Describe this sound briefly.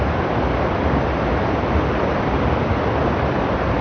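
Water of a rocky stream rushing steadily over stones, an even, unbroken rush.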